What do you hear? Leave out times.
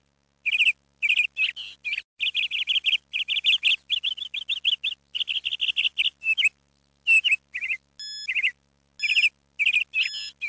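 Songbird chirping and trilling in quick, repeated phrases, played as a steady background track.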